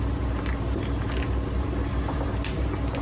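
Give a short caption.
Thick mushroom pepper gravy simmering in a saucepan, popping and plopping at irregular moments while a spatula stirs through it as it cooks down to thicken. A steady low hum runs underneath.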